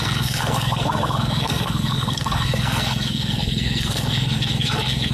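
Hands splashing and sloshing through shallow muddy water, with short scattered splashes over a steady low drone.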